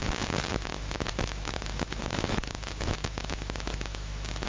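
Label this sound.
static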